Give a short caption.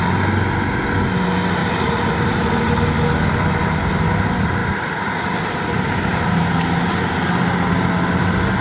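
Kubota M6040SU tractor's diesel engine running steadily while pulling a loaded rice trailer through paddy mud.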